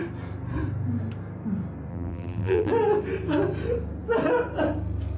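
A man's wordless vocal sounds: gasps and grunting breaths, louder and more agitated from about two and a half seconds in, over a low steady hum.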